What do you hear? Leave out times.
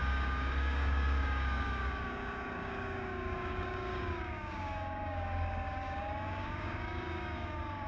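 Skywalker 1680 RC plane's electric motor and propeller whining.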